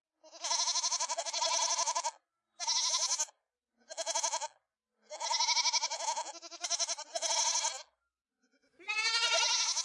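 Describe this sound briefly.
Goats bleating.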